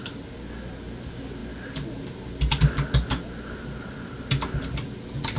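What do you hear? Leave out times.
Computer keyboard typing, faint, in short bursts of keystrokes with pauses between.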